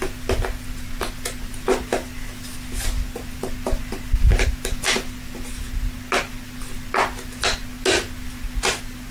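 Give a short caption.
Small cardboard jigsaw puzzle pieces tapping and clicking on a floor as they are slid about and pressed into place by hand, in irregular, scattered taps. A faint steady hum runs underneath.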